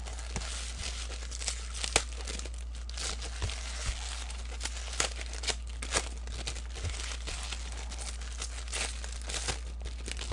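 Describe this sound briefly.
Plastic trading-card pack wrappers being torn open and crumpled: continuous crinkling with frequent sharp crackles.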